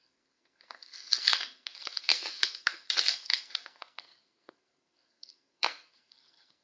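Clear plastic blister packaging crinkling and crackling for about three seconds as it is squeezed and pushed to free a knife sharpener. A single sharp click follows a little before the end.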